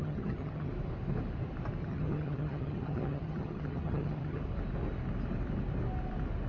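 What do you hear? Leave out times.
A passenger train running along the track, heard from inside the carriage: a steady low rumble with a few faint knocks.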